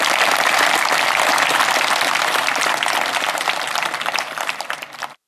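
Audience applauding, the clapping slowly dying away, then cut off suddenly near the end.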